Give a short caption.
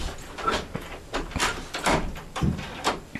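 Wooden room door being handled at its lever handle and latch.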